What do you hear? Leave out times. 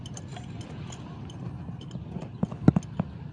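Light clicks and taps of fishing tackle being handled, a spinning rod and reel and its line.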